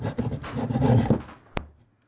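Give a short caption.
A thin wooden stick being split with a hatchet and shaved with a knife on a wooden workbench.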